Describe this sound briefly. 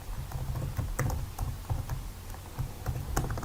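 Typing on a computer keyboard: scattered key clicks in short irregular runs, with brief pauses between them.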